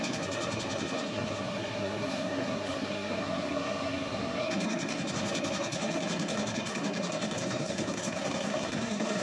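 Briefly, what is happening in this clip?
Metal lathe running with its turning tool taking a facing cut across a spinning metal blank.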